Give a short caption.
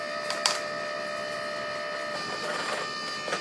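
Coal forge's electric air blower running with a steady whine as the fire is brought up.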